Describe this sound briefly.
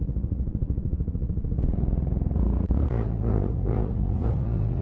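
Yamaha motorcycle engine running under way, its pitch rising and falling with throttle and gear changes, with wind and road noise on the microphone.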